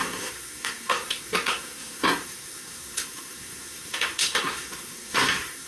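Scattered sharp metallic clanks and clinks as a seized Buick 455 V8 is forced to turn a little by its flywheel and torque converter, in two groups with the loudest knock near the end. The engine is locked up and has only just begun to move.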